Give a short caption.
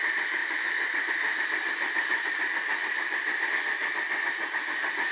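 Narrow-gauge Denver & Rio Grande 2-8-0 steam locomotive No. 315 passing with a freight train of gondolas and flatcars. Steady hiss of steam and the noise of the train going by, without letup.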